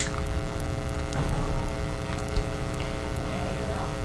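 Low steady electrical hum with faint small ticks and trickling as liquid jello is poured from a glass measuring cup into a silicone mold.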